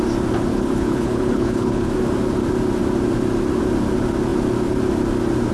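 Steady low background hum with an even noise floor, unchanging throughout.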